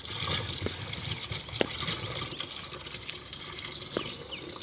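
Cow's milk poured in a steady stream from a plastic jerry can into a plastic drum, splashing into the mix below, with two brief knocks about two and four seconds in.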